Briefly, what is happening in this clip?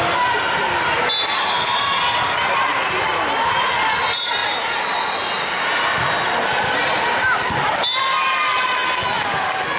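Indoor volleyball game sound in a large sports hall: players and spectators calling and chattering throughout, with a few sharp smacks of the ball being hit.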